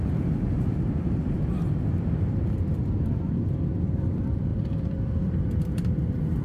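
Cabin noise of a Boeing 737 MAX 8 in its initial climb just after takeoff: a loud, steady rumble from the CFM LEAP-1B engines at climb power and the rushing air, with a faint steady hum joining in about four and a half seconds in.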